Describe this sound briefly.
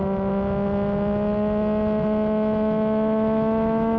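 Sport motorcycle engine ridden hard at track speed, heard from close behind the rider.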